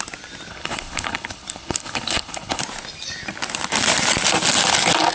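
Scissors snipping a thin plastic toy bag with a few faint clicks, then the bag crinkling, louder, as it is handled for the last second and a half.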